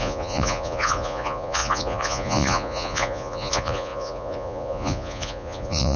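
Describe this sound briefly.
A bulldog chewing and working its mouth: faint, irregular crunches and clicks, over a faint steady hum.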